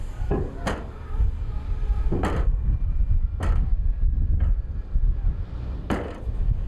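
Heavy diesel earthmoving machinery rumbling, with about seven sharp metallic clanks at irregular intervals and a brief wavering squeal near the start.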